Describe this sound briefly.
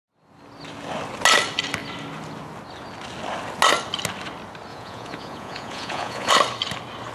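Softball bat hitting tossed balls in batting practice.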